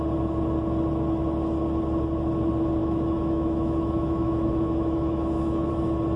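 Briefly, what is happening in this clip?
Steady hum and drone of a New Flyer C40LF natural-gas bus's John Deere engine heard from inside the cabin.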